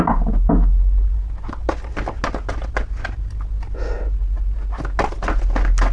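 A deck of oracle cards being shuffled overhand, a quick irregular run of flicks and snaps as the cards slide and slap together, with a couple of louder slaps about half a second and half a second in. A low steady hum lies underneath.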